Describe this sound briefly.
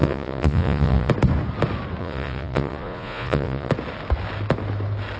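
Aerial fireworks bursting.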